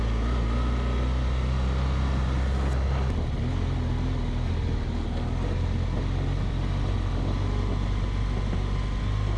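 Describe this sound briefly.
BMW R1200GS Rallye's boxer-twin engine running while riding a dirt track, with wind and tyre rumble on the bike-mounted microphone.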